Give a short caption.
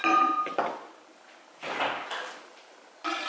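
A metal water bottle is handled with a few ringing clinks.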